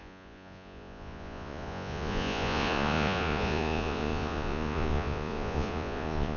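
A vehicle running, growing louder over the first two seconds, with a steady high-pitched squeal joining in about two seconds in.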